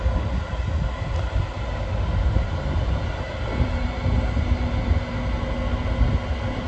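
Norwegian El 18 electric locomotive humming: several steady whining tones over a low rumble, with a further, lower steady tone setting in about three seconds in.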